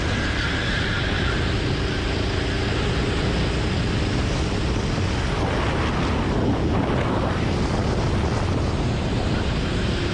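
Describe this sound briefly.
Go-kart engine running hard as the kart laps, its note rising and falling with throttle and speed over a heavy low rumble.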